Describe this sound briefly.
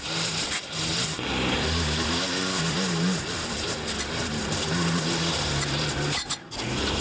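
Petrol string trimmer running flat out, its line cutting through long grass.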